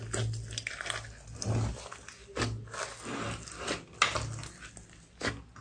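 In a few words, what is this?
slime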